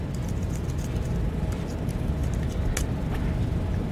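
Steady low room rumble with faint scattered clicks and one sharper click about three seconds in, typical of laptop keys being typed and a command entered.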